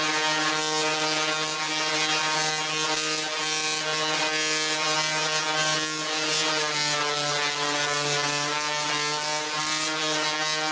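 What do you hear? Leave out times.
Dual-resonant solid-state Tesla coil's spark discharges buzzing loudly and steadily at the interrupter's firing rate, with a harsh crackling edge.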